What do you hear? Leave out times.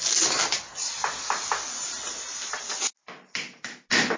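Rubber mallet tapping on a PVC window frame, seating the glazing beads that hold the glass unit: runs of quick, sharp taps broken by short pauses.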